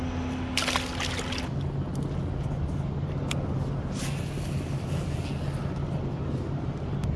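A boat's engine running steadily nearby, a low drone that drops in pitch about one and a half seconds in. A brief splash about half a second in, as a released fish goes back into the water.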